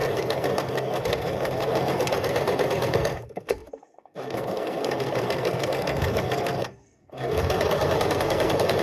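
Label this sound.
sewing machine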